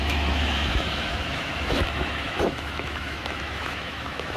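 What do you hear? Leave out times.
Light rain falling on a flooded road and muddy runoff water: a steady hiss dotted with many small drop ticks.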